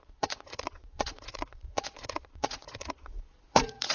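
.25-calibre Air Venturi Avenger PCP air rifle firing once near the end: a sharp crack with a brief ringing tone after it. Scattered light clicks come before it.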